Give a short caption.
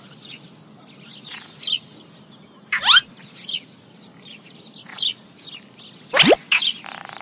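Birds chirping.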